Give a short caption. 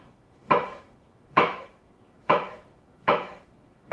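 Sharp kitchen knife chopping boiled beetroot on a wooden cutting board.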